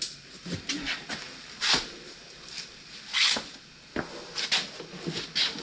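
A large R4 tractor tire on its steel rim being handled, rolled and stood up on a concrete floor: scattered knocks, scuffs and rubbing, with two louder short scrapes about one and a half and three seconds in.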